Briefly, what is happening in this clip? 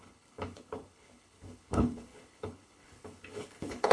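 Irregular metal clicks and knocks as a half-inch drive torque wrench and drain removal tool are handled and set in a brass bathtub drain.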